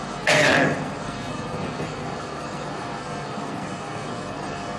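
A man coughs once into the microphone about half a second in, a short loud burst, over a steady background hum.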